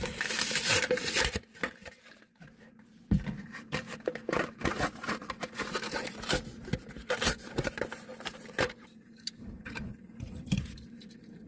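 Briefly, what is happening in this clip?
Plastic blister pack and cardboard backing card crinkling, tearing and scraping as a Matchbox die-cast car is opened out of its packaging, in two long spells of crackling.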